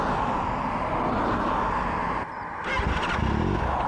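A car passing close by on the road, a steady rush of tyre and engine noise. It cuts off abruptly about two and a half seconds in, followed by a few light knocks and a brief low hum near the end.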